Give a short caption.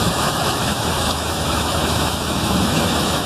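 Heavy thunderstorm rain pouring steadily.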